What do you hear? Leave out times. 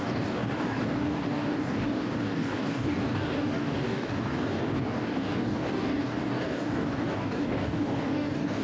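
Double-stack intermodal container well cars rolling past on the rails: a steady, loud rolling rumble of steel wheels on track with a few faint clicks.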